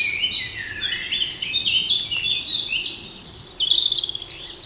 Court-St.-Étienne, Belgique - The forest
Recording of the birds in the forest. About the birds, I listed, with french name and english name :
Rouge-gorge - Common robin
Merle noir - Common blackbird
Pouillot véloce - Common chiffchaff
Pigeon ramier - Common Wood Pigeon
Mésange bleue - Eurasian Blue Tit
Mésange charbonnière - Great Tit
Corneille noire - Carrion Crow
Faisan - Common Pheasant
Pic Epeiche - Great Spotted Woodpecker
Fauvette à tête noire - Eurasian Blackcap
And again very much painful planes.
Court-St.-Étienne, Belgium